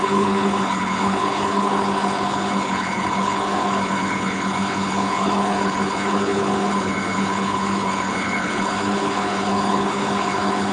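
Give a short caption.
Ankarsrum 6230 stand mixer's motor running steadily as it kneads bread dough, a constant hum with a slow, uneven swell from the dough working in the bowl. One brief click late on.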